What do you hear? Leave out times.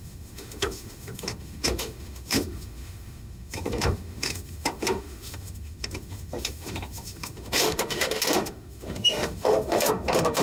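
A metal fuel line and mechanical fuel pump scraping, rubbing and knocking against the engine and chassis as they are worked down and out from under a van.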